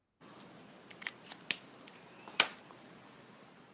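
A few sharp plastic clicks and taps, the loudest about two and a half seconds in, as a black fineliner pen is set down and a blue marker is picked up.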